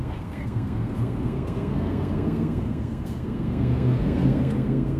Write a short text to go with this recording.
Santa Monica Boulevard, West Hollywood, Street Cafe around noon; Zoom Recorder H2N